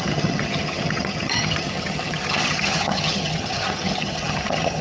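Liver pieces sizzling in hot olive oil in a frying pan, with scattered crackles and pops as the pieces are turned over.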